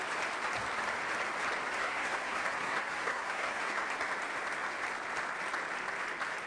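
Audience applauding steadily, a dense sustained clapping of a seated crowd, easing slightly near the end.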